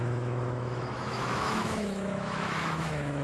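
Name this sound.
car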